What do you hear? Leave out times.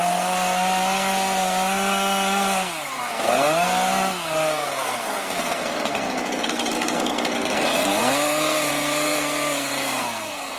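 Small two-stroke chainsaw running at full throttle and plunge-cutting into a wooden plank, widening a slot so the chair's two boards fit.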